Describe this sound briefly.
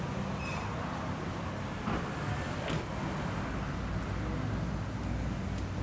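Car engine idling steadily.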